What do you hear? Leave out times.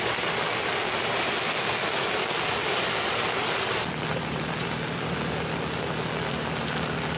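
Cars driving slowly through deep floodwater: engines running low with water swishing and spraying around the wheels, over a steady hiss of rain and running water.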